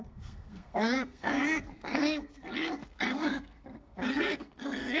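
West Highland white terrier puppy growling in about seven short bursts, starting about a second in, as a bad-tempered puppy does.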